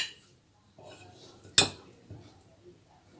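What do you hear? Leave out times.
A serving utensil clinking against a ceramic plate as boiled potatoes and vegetables are dished onto it.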